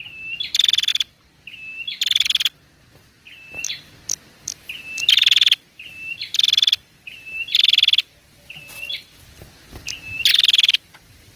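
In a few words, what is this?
tailorbird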